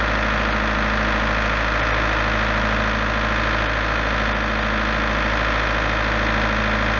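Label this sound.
diesel generator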